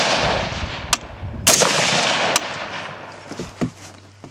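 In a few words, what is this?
rifle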